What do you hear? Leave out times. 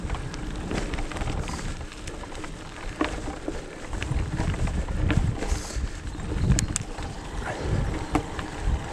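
Hardtail e-mountain bike ridden along a forest trail: wind buffeting the microphone, with tyre noise and irregular clicks and rattles from the bike over bumps.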